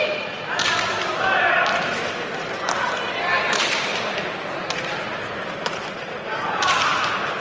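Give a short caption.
Hand-pelota rally.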